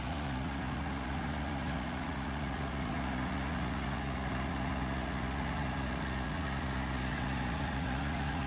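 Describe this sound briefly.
Diesel engines of a Swaraj 735 and a John Deere 5050D tractor running hard under load, pulling against each other in a tug-of-war.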